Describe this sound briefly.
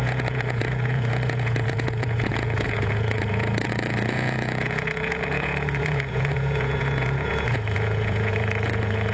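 Yamaha VMAX 1700's V4 engine running under way on a mountain road, heard from a camera on the bike.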